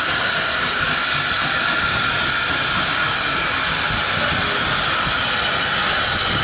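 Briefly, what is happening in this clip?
Steam hissing steadily, with the low rumble and knocking of a steam locomotive.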